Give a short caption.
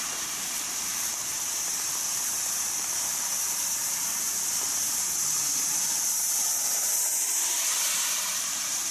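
Cars driving past one after another on a wet road: engines and the hiss of tyres on wet asphalt, with a steady high hiss underneath throughout.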